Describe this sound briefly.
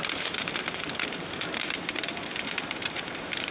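Small wood fire crackling.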